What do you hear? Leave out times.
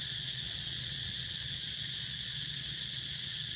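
Steady, unbroken high-pitched insect chorus that holds at an even level.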